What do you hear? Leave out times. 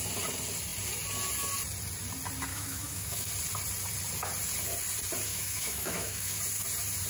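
Pork strips in curry paste sizzling steadily in a wok while a spatula stirs and scrapes them. A handful of sharp knocks, the loudest sounds, come from the spatula striking the wok.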